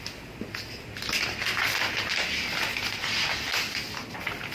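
Sheets of pink florist's wrapping paper rustling and crinkling as they are handled and folded by hand: irregular crackles, with one sharper crinkle toward the end.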